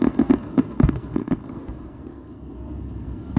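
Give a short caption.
Fireworks display.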